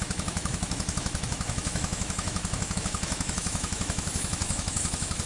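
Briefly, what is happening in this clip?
Stone-crushing plant running: a steady loud mechanical rumble and rattle from the crusher and conveyor machinery.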